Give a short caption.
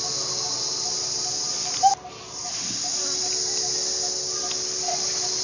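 A steady, high-pitched chorus of insects chirring in the background.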